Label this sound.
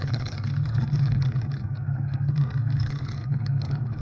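vehicle engine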